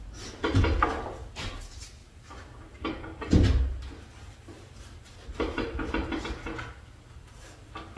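Paint stripper being brushed onto a painted wooden door with a paintbrush: soft, scratchy bristle strokes, mixed with a few dull knocks, the loudest about three and a half seconds in.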